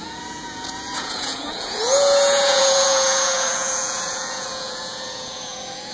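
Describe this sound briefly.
Electric motors and propellers of radio-controlled model aircraft whining.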